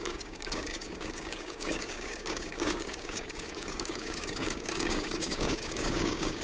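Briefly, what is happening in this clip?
Bicycle rolling over cobblestones: a steady rumble with a dense, continuous rattle and clatter of the bike and its handlebar phone mount, picked up through the mounted phone.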